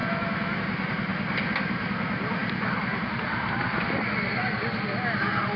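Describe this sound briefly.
Kawasaki V-twin ATV engine running steadily.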